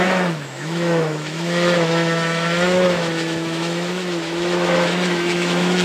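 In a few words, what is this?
RC plane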